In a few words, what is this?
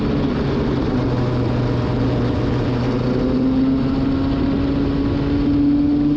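kart engine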